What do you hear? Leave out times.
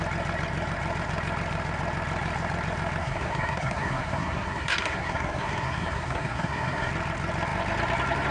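Boat engine of an OMC Cobra sterndrive running on the trailer, on a flushing hose, with the propeller spinning, as a test run after installing a replacement lower unit.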